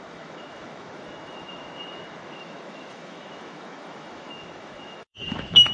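Steady outdoor background hiss with a faint high, thin tone that comes and goes. Near the end it cuts out, and loud footsteps start crunching on dry ground.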